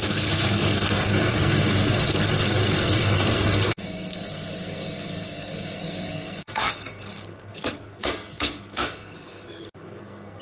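Fish eggs frying in oil in a pan, a loud steady sizzle that cuts off abruptly about three and a half seconds in. After a quieter stretch come five sharp knocks of a utensil against the pan, the first the loudest.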